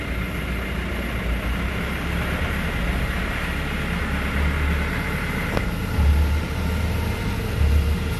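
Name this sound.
truck engine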